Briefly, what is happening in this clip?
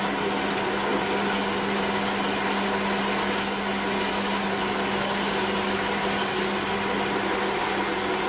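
Potter's wheel running with a steady motor hum while wet clay is pressed down and centered by hand on the spinning wheel head.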